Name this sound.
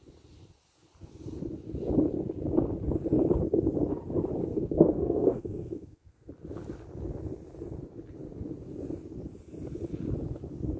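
wind noise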